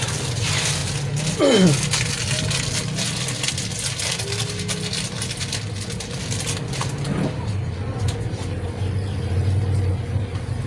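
Low, steady rumble of motor vehicles passing outside. About one and a half seconds in, a sudden loud sound drops quickly in pitch.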